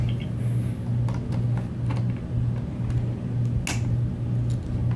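Light clicks and taps of small plastic and metal RC differential parts being handled, with one sharp click about four seconds in, over a low hum that pulses about twice a second.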